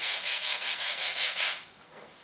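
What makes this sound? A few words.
sanding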